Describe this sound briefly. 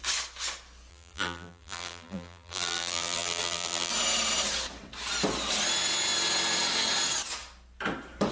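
Cordless drill boring dowel holes into a wooden board through the steel guide bushings of a doweling jig.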